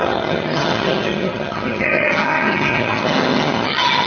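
Players' voices calling out in a reverberant sports hall, with thuds of a futsal ball being kicked and bouncing on the hard court.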